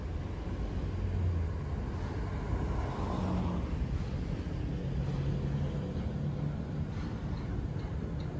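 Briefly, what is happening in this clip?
Trams and road traffic passing on a city street: the electric trams' running rumble on the rails, mixed with cars driving past, as a steady, continuous rumble.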